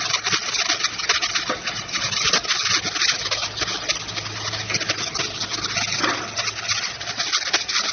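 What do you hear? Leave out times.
Chopped carrots, peas and beans sizzling in hot oil in a pressure cooker pan, stirred with a slotted metal ladle: a steady hiss with fine crackles.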